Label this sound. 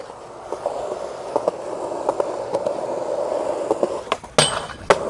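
skateboard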